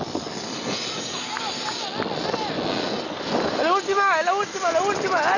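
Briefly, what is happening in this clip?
Small youth dirt bike engines revving hard, their pitch rising and falling in quick repeated surges as the riders work the throttle around the track.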